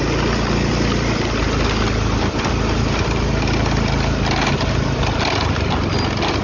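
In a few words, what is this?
motorbike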